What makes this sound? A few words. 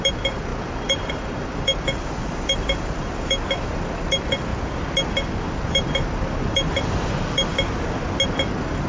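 crossing signal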